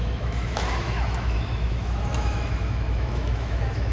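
Badminton rackets striking a shuttlecock in a doubles rally: three sharp smacks within the first two and a half seconds, over a steady low hum.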